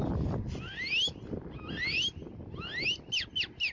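Clear whistled notes sliding up in pitch: two slow rising slides about a second apart, then a quick run of short up-and-down notes near the end. A low rush, like wind on the microphone, sits at the very start.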